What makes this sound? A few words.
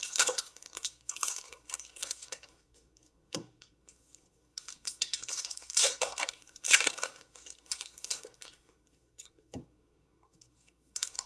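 card pack wrapper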